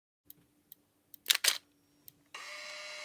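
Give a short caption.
Camera shutters of different cameras clicking: single shutter releases.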